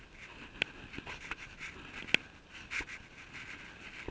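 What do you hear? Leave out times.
A cyclist breathing hard while pedalling, panting in a quick, even rhythm.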